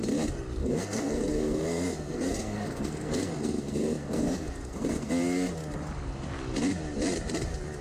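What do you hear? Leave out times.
Yamaha YZ250X two-stroke single-cylinder dirt bike engine revving up and down over and over as it is ridden hard, heard from on the bike.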